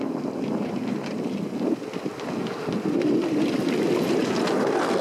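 Two velomobiles rolling past on asphalt: a rushing tyre-and-wind noise with small scattered clicks, growing louder towards the end, with wind buffeting the microphone.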